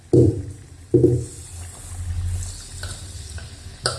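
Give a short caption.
Batter-coated potato vadas deep-frying in hot oil on a low flame: a faint, steady sizzle with scattered small pops and crackles.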